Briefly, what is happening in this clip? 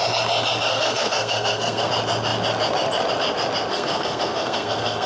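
Steam-locomotive exhaust chuffs from a MyLocoSound steam soundcard in a battery-powered garden-railway model saddle tank (a rebuilt LGB Otto). The chuffs keep a fast, even beat and fade steadily as the locomotive draws away, while the wagons roll past on the track.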